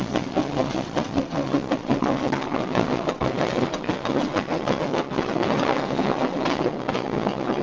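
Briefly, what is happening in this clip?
Narrow-gauge steam train passing close by.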